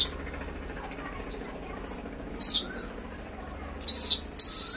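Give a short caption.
A young peregrine falcon calling in shrill, high-pitched cries.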